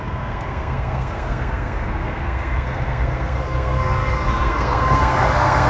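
Airbus A380's four Rolls-Royce Trent 900 jet engines at high thrust on the takeoff roll. A deep rumble with a steady fan whine, growing louder as the aircraft comes closer.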